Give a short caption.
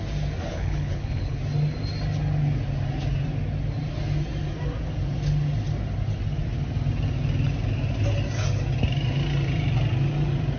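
A metal skimmer ladle scraping and clinking against a large cooking pot and plates as rice is scooped out, heard over a steady low rumble.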